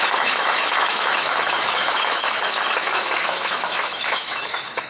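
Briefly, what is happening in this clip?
A room full of people applauding: a long, steady round of clapping.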